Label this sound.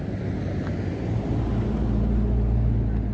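traffic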